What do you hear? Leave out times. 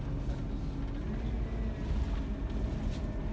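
Scania K230UB Omnilink single-deck bus heard from inside the passenger saloon: its rear-mounted diesel engine and drivetrain give a steady low rumble.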